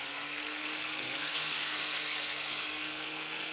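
An electric grinder spins up, reaching full speed just as the sound begins, then runs steadily with a grinding hiss while it puts a point on a marking tool.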